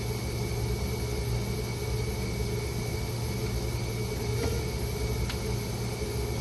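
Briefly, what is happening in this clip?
Steady low machine hum with a faint, steady high-pitched whine.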